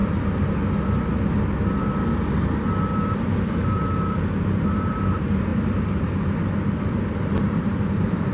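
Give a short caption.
Steady road traffic and engine noise around a construction site.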